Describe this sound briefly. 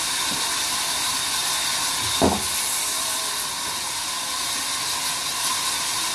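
A large band saw cutting through a mahogany log, a steady, mostly high-pitched noise that grows louder in a couple of stretches.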